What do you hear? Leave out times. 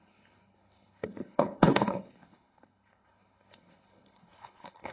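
Smartphone's cardboard retail box and packaging being handled close to the microphone: scattered rustles, scrapes and light taps.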